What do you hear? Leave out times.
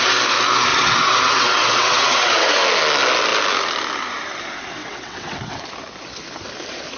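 Homemade mini mower driven by a Black & Decker string-trimmer motor, running steadily with its spinning line cutting through ground-cover weeds.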